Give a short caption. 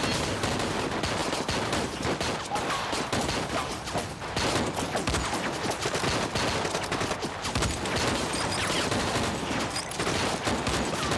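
Sustained battle gunfire: many rifles and machine guns firing at once, the shots overlapping without a break.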